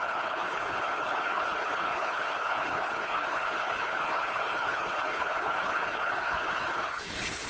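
Drilling machine's spindle running steadily as a small drill bores a hole in an aluminium wheel hub: a loud, even whir with hiss. About six and a half seconds in, a brighter hiss takes over for a second and a half before the sound stops.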